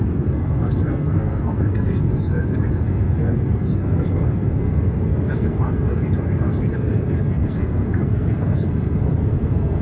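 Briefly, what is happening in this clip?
Steady cabin noise of a Boeing 787-9 airliner in cruise: an even, low rush of airflow and engine noise.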